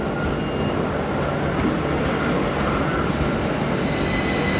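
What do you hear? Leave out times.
Northern electric multiple units, a class 333 and a class 331, moving slowly through the station with a steady electrical hum.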